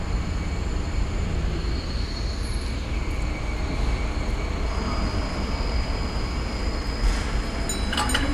Niehler Hafen, Köln - container terminal ambience
evening hours at the container terminal Köln Niehl harbour, Westkai, container crane at work, loading and unloading of trucks
(Sony PCM D50, DPA4060)